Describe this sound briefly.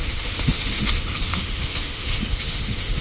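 Bicycle ridden over a dirt track covered in dry leaves: the tyres crackle and crunch on the leaves over a steady low rumble from the ride.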